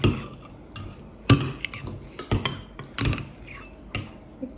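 A metal spoon clinking and scraping against a ceramic bowl as it scoops cake and ice cream, with a handful of sharp, separate clinks.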